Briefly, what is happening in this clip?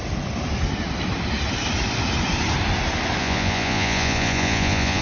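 Wind buffeting the microphone over the steady wash of Baltic Sea surf.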